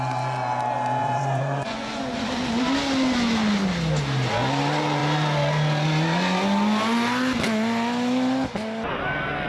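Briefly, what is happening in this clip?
Rally cars passing one after another through the stage in a series of cuts. Their engines rev hard, with the pitch repeatedly climbing and dropping through gear changes and lifts off the throttle.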